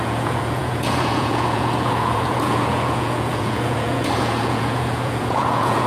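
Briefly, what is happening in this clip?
Steady low hum and rushing of large wall-mounted ventilation fans.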